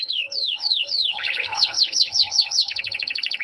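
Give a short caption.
Yorkshire canary singing.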